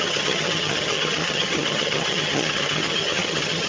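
Domestic sewing machine running steadily at speed, stitching a seam in fabric.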